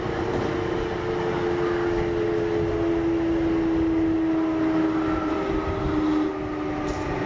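Kintetsu 1021 series electric train running on its Hitachi GTO-VVVF inverter: several steady inverter and traction-motor tones glide slowly down in pitch as the train slows, over a rumble of wheels on track. The sound drops a little in loudness about six seconds in.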